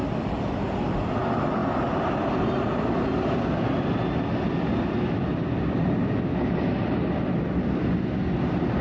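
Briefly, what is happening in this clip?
Jet engines of a Boeing 737 airliner running as it rolls along the runway: a loud, steady, even rush of engine noise heard from a distance.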